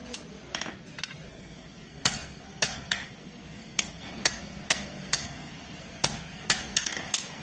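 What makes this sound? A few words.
hammer on anvil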